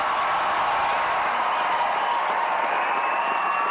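Large crowd applauding and cheering, breaking out all at once and holding steady.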